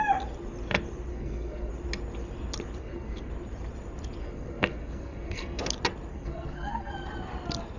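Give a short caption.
A rooster crowing.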